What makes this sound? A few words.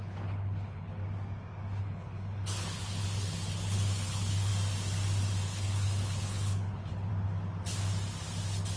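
spray gun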